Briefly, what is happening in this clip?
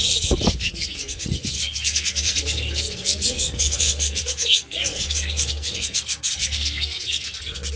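Budgerigars chattering and chirping, with wing flaps as birds fly in and rustling clicks as they work at a handful of parsley.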